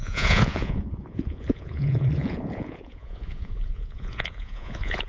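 Sea water sloshing and gurgling around an action camera in its underwater housing at the surface, muffled and uneven, with a louder rush of water about half a second in.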